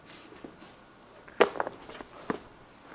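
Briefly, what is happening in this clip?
Footsteps and knocks on a wooden floor as a stack of caps is handled and picked up: a handful of sharp, separate knocks.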